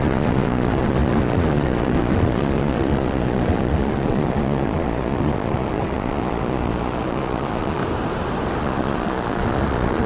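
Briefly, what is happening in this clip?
Steady rushing of ocean surf, mixed with wind on the microphone.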